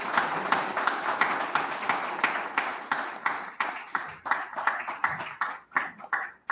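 Audience applause, a dense patter of clapping that thins out to a few scattered claps and stops near the end.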